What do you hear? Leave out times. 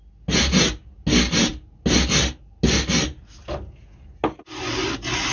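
Hand sanding of a rusty steel hammer head with abrasive paper.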